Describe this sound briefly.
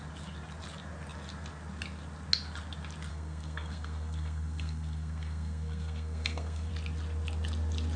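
Two people chewing and biting into cheeseburgers and French fries, with many small wet mouth clicks and smacks, over a low steady hum.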